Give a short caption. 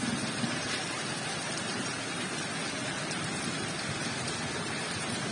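Heavy tropical rain pouring down, a steady dense hiss of drops on water and hard surfaces.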